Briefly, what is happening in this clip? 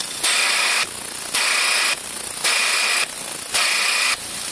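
Ultrasonic vibrating sieve machine running.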